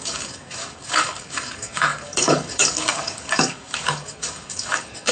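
A metal spoon scraping and clinking against a steel bowl while tossing a dry, crunchy mix of flattened rice (chivda) and sev, in irregular strokes.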